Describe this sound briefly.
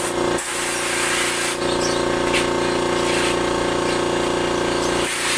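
Compressed-air blow gun hissing in repeated blasts that stop and start, blowing dirt out of a car's A/C condenser and oil cooler. A steady hum runs underneath.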